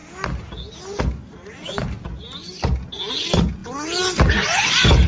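Comic footsteps of a walking fridge: heavy thuds about every three-quarters of a second, each with a short squeaky creak, growing louder as it comes closer.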